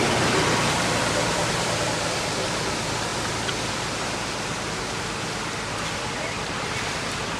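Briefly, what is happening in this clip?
Steady outdoor background noise with a low hum underneath.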